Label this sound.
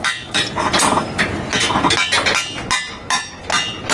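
hammer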